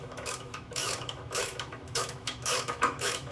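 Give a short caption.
Hand screwdriver driving screws into the metal case of a shower mixer body: irregular short clicks and scrapes as the screws turn and the driver is reset. A steady low hum runs beneath.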